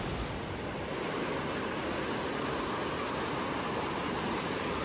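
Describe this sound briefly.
Steady rushing of whitewater as Johnston Creek pours over a waterfall and through a narrow rock canyon.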